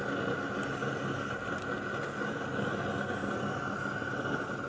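A steady machine drone with a constant high whine over a low hum, unchanging throughout.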